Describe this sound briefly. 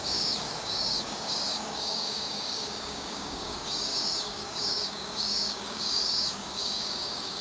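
Insects chirping: a steady high-pitched hiss with repeated short pulsed bursts.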